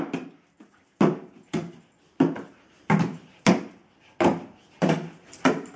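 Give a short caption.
Empty plastic jug clattering on a tiled patio as a dog swings and bangs it about in its mouth.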